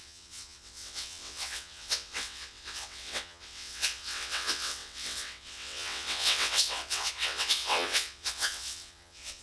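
Black nitrile gloves being pulled on by hand: crinkling and small snaps of the thin rubber, scattered at first and coming thicker in the second half.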